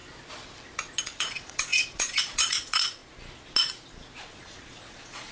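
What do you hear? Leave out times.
Small glass measuring cup clinking against a glass measuring jug as it is tipped and tapped to empty its liquid.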